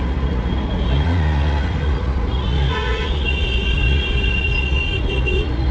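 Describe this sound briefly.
Kawasaki Ninja ZX-10R's inline-four engine revving up and down as it rides through traffic.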